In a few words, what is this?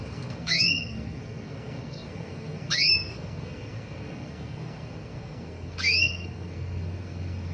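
canary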